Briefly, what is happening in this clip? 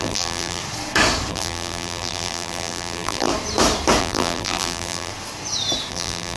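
Meat cleaver chopping roast chicken on a round wooden chopping board: clusters of quick, sharp chops, several strokes at a time with short pauses between. Small birds chirp now and then behind the chopping.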